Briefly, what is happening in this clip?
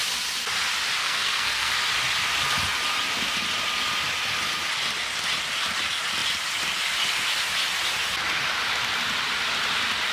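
HO-scale model trains running on track, the Piko ICE 3 and the Bachmann Acela Express: a steady whirring hiss of their motors and wheels on the rails.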